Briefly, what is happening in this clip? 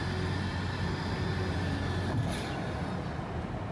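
Steady road noise heard from inside a moving car on an expressway: tyre and engine rumble.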